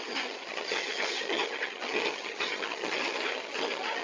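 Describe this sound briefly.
Electric multiple-unit commuter train running at speed, heard from its open doorway: steady wheel and track noise with rapid clicking over rail joints and points, and occasional high wheel squeals.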